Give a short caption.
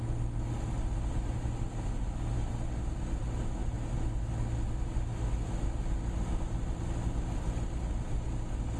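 A Cessna 172's piston engine and propeller droning steadily in the cockpit with wind noise, on final approach to landing.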